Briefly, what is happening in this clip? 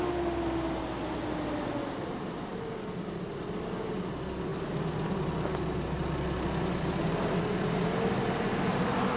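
Nissan Navara 4x4 ute crawling slowly down a steep rocky track, its engine running at low revs with a note that wavers up and down, and a few crunches of tyres over rock.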